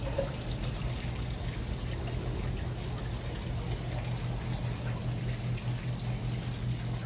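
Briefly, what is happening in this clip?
Water trickling and dripping steadily over a steady low hum.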